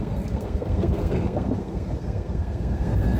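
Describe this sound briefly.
Open-top Blackpool boat tram running along the track: a steady rumble of wheels and motors, with wind buffeting the microphone.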